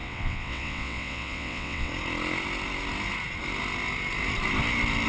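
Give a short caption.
Motocross bike engine revving up and down through a lap of a dirt track, close to the handlebar-mounted microphone, its pitch rising and falling again and again with the throttle.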